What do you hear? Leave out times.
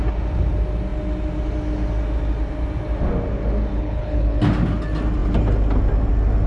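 Liebherr LH 50 scrap material handler working, its machinery running with a steady hum while its grapple handles heavy scrap iron, giving irregular clanks and crashes of metal.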